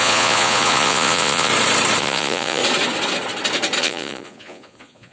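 Diesel engine of an Aquarius concrete pump running steadily, then shut down from the control panel about two seconds in. It winds down with its firing strokes slowing and separating, and dies away by about four and a half seconds in.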